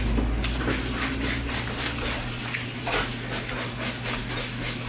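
Restaurant background: a steady low hum with a patter of small light clicks and clatter, and one sharper click about two and a half seconds in.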